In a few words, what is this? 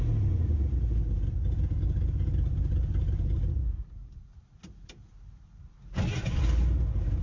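truck engine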